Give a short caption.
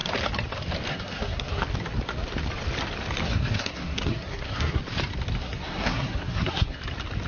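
Advancing lava flow front crackling and clinking as pieces of its cooled, glassy crust break and tumble, over a steady low rumble.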